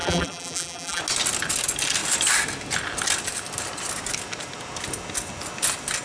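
Light scattered metallic clicks and rattles of an engine's timing chain and a head gasket being handled as the gasket is fitted over the chain onto the cylinder, with a sharper click about a second in.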